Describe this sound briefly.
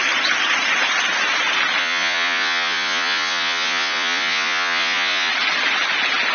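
Small shallow stream running over stones and pebbles: a steady rush of water.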